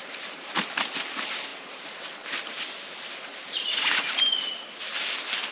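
Rustling and small clicks from a fabric pouch being handled and opened, with a short, thin bird call about three and a half seconds in.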